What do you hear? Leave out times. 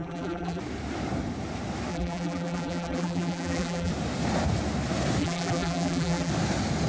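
Rushing, choppy water from a motor yacht's wake as it runs past.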